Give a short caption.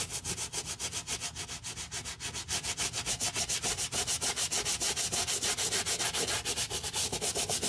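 Wooden-handled bristle brush scrubbing a lathered canvas sneaker in fast back-and-forth strokes, inside the shoe and along its rubber sole.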